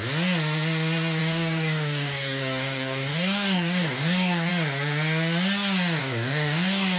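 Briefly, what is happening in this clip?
Gas chainsaw cutting wood, its engine revving high and bogging down over and over as the chain bites in and frees.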